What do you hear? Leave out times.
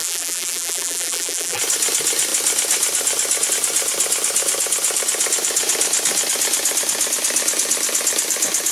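IND-X toy steam engine, 3/4-inch bore by 1 1/4-inch stroke, running on steam from its electric-heated boiler: a quick, even chuffing of exhaust steam over a steady hiss.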